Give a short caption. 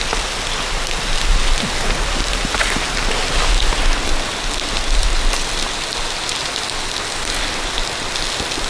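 Campfire coals crackling and food sizzling on a wire grill over them: a steady hiss with many small sharp pops scattered through it.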